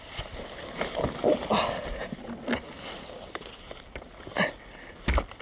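Scattered knocks, scrapes and rustling of dry leaves as a fallen Yamaha enduro bike is handled on the forest floor, with no engine running.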